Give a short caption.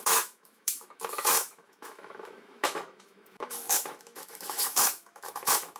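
Metal parts and bolts clinking and clanking as they are handled on a workbench, with short runs of a cordless drill/driver driving bolts into a sprocket hub.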